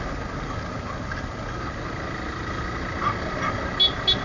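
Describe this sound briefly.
Suzuki Gixxer motorcycle's single-cylinder engine running steadily on the move, mixed with wind and road noise.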